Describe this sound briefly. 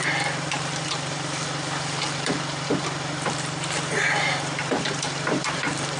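Ratchet wrench and socket on a 19 mm lower steering-knuckle bolt: scattered, irregular metal clicks and clinks as the bolt is worked.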